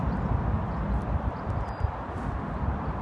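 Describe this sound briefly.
Hooves of a heavy black cob walking on grass, against a steady background rush, with a few faint bird chirps.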